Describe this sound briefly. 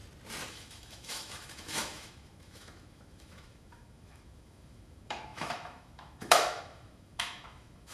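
Kärcher SC 1020 steam cleaner jetting steam from its hose nozzle.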